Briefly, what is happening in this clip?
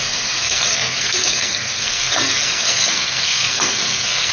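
Prawns frying in hot mustard oil in a metal kadai: a steady high sizzle, with scattered sharp clicks and scrapes of a metal spatula stirring them.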